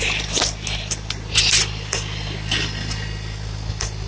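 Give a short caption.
Footsteps crunching and crackling on dry leaves and twigs.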